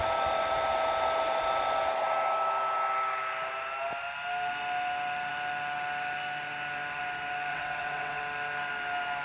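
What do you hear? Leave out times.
Air hover soccer disc's small battery-powered fan running with a steady whine.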